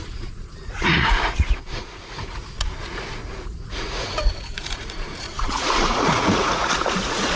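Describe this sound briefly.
Water of a flooded river rushing and splashing, broken by irregular knocks and rustles.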